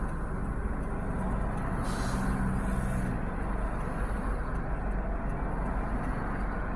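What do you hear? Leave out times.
Cross traffic of cars and a semi-truck driving past, heard from inside a car stopped at the light, as a steady low rumble of road noise.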